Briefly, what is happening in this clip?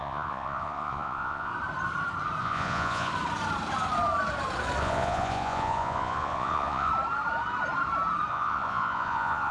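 Several police car sirens wailing at once, their slow rising and falling tones overlapping out of step.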